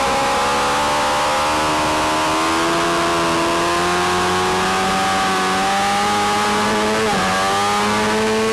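A 600 cc supersport race motorcycle's engine at high revs, heard from on board, pulling hard out of a corner with its pitch climbing steadily. There is a brief dip at a gear change about seven seconds in, and the pitch starts to fall near the end as the throttle closes.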